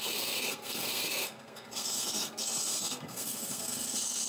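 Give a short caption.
Wood being worked on a spinning lathe.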